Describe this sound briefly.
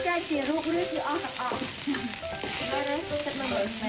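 Fried rice with egg and sausage sizzling in a large wok while it is stirred and turned over with wooden and metal spatulas, the spatulas scraping against the pan.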